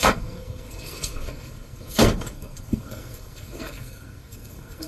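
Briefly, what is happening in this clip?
Three sharp knocks.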